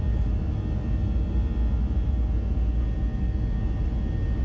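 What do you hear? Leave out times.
Boeing 737-800's CFM56-7B turbofan engines at takeoff thrust, heard from the cabin over the wing, with a steady whine over a deep rumble.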